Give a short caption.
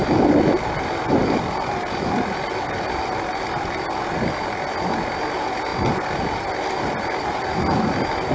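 Wind rushing over the microphone of a moving electric-assist bicycle.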